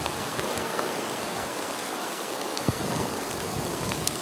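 Steady rain falling, with scattered drop ticks and one sharper drip about three seconds in.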